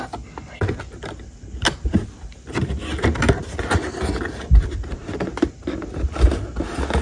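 Cardboard display box being handled and its end flap pried open: scraping, rustling and small clicks of cardboard, with one sharp thump about four and a half seconds in.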